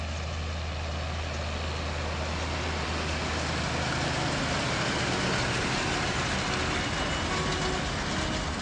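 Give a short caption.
Deutz-Fahr Agrotron 105 tractor running steadily while pulling a Deutz-Fahr Varimaster 560 round baler-wrapper combination, a deep engine drone under the clatter of the machinery.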